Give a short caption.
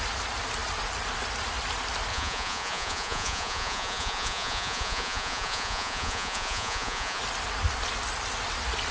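Heavy rain falling steadily on a minivan's roof and windows, an even hiss of drops over a deep low rumble.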